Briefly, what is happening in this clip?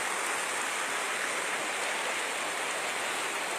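Fast-flowing floodwater running along a village road: a steady, unbroken rushing of water.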